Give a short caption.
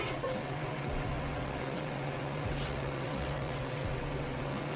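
Bột chiên (pieces of rice-flour cake with egg) sizzling in oil in a nonstick frying pan as it is stirred, with frequent clicks and scrapes of the utensil against the pan.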